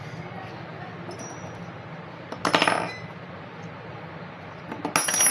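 Metal clinking and scraping as a screwdriver pries at a dry cell's metal casing, in two short bursts about two and a half seconds apart.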